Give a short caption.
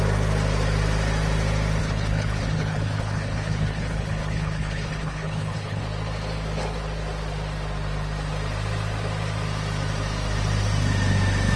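1992 John Deere 318 garden tractor's two-cylinder Onan engine running steadily under load, driving a front-mounted snowblower through wet, heavy snow.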